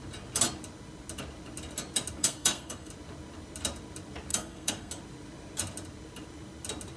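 Wire dog crate door and its latch clicking and rattling as a dog nudges at it with her nose: a string of light, irregular clicks and taps, some in quick pairs.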